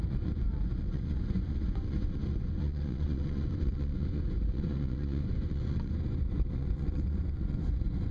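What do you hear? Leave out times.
Steady low rumble of engines and rushing air heard inside a passenger aircraft's cabin during the descent to land, with a faint steady hum over it.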